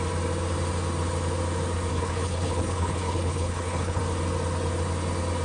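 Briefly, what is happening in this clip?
Small metal lathe running at a steady speed, a constant low motor hum with a faint whine, while abrasive paper is held against the spinning tungsten workpiece to sand and finish it.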